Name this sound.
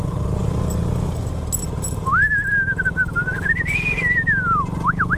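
siren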